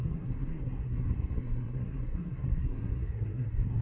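2020 Kawasaki Versys 650's parallel-twin engine running steadily as the bike rides along at an even pace.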